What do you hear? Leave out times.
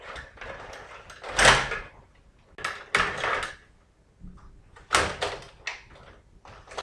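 Stiga table hockey game in play: metal control rods sliding and rattling in the table, with plastic players knocking the puck and clattering against the boards.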